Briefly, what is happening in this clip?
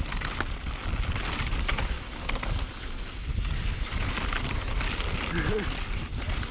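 Mountain bike descending rocky dirt singletrack: heavy wind rumble on the camera microphone, with tyres crunching over dirt and stones and the bike rattling over bumps. A thin steady high whine runs underneath.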